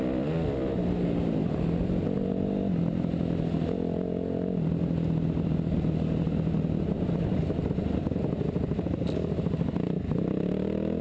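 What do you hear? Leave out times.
Dirt bike engine heard on board while riding a dirt trail, the revs rising and falling again and again with throttle and gear changes.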